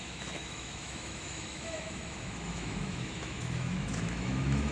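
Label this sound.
vehicle engine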